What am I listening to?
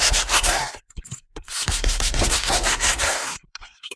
Sound effects > Objects / House appliances
A knife slicing through bread at different three different speeds. Recorded with Zoom H6 and SGH-6 Shotgun mic capsule.